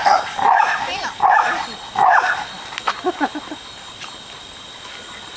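A pit bull barking four times in quick succession, then a few fainter short sounds.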